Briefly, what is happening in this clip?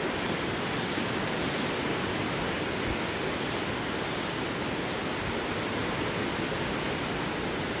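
Steady rushing of the Jhelum River's water over shallow gravel riffles, an even hiss with no pitch, broken by a few soft low bumps.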